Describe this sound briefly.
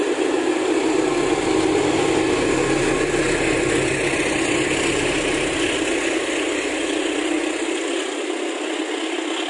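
A CC206 (GE CM20EMP) diesel-electric locomotive passes close by.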